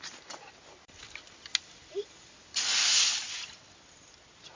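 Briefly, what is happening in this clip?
Water poured from a bamboo tube into a wok over a wood fire.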